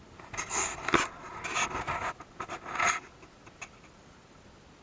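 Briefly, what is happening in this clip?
Close dry rustling and scraping of clothing and grass against the microphone as the camera wearer moves through the field.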